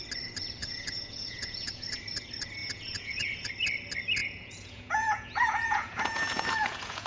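High, rhythmic chirping, about four chirps a second, until about four and a half seconds in, then a rooster crowing.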